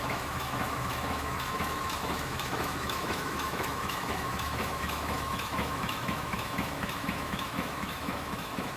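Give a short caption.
ONDA UV flatbed label printing and die-cutting machine running: a steady, fast rhythmic mechanical clatter over a constant whine.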